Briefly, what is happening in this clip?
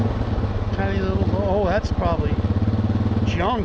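ATV engine running steadily at an even, low pitch.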